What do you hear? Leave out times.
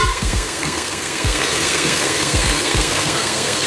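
Whole small eggplants and green chillies frying in hot oil in a pot, a steady sizzle, with a spatula stirring them.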